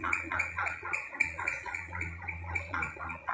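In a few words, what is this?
budgie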